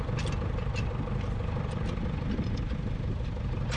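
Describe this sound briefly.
1959 Ferguson FE35's 2.3-litre four-cylinder diesel engine running steadily under load as it pulls a two-furrow mounted plough through the soil.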